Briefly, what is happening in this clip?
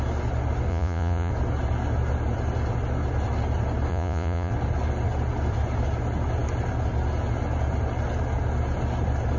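Carrier heat pump outdoor unit running with a steady low hum. Its coil is frozen up, and its defrost board's speed-up pins are shorted to force a defrost cycle.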